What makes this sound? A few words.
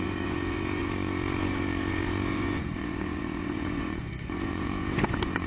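dirt bike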